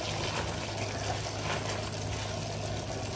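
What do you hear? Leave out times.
Creamy chicken curry sauce being stirred with a silicone spatula in a nonstick frying pan: faint wet swishing, with a steady low hum underneath.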